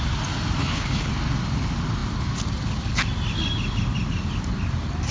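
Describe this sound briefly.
Steady low rumble.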